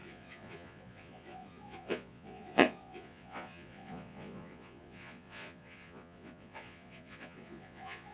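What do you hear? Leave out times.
Sieve shaken and tapped against the rim of a bowl while powdered sugar is sifted: faint.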